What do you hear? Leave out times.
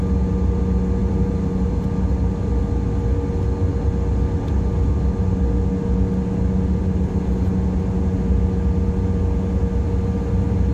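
Cabin noise of a regional jet taxiing with its engines at idle: a steady low rumble with a few steady hums layered over it.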